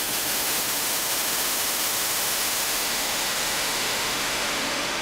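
Mutable Instruments Clouds granular module putting out harsh, dense granular noise, a loud hiss-like wash of grains, as its knobs are turned. It swells in at the start and fades over the last second or so, leaving a low steady tone.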